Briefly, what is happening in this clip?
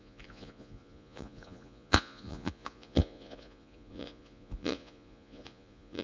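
Dry multani mitti (fuller's earth clay) bitten and chewed close to the microphone: several sharp cracks as chunks snap off, with softer crunching between them.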